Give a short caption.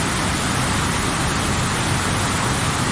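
The Nardis waterfall rushing steadily as it pours down a steep rock face in several streams, an even, unchanging hiss of falling water.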